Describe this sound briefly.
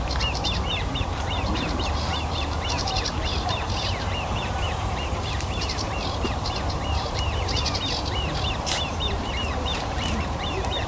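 Great crested grebe chicks begging.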